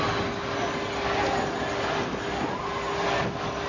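Steady city street noise: a continuous wash of traffic with a low, even hum and faint voices from the crowd on the sidewalk.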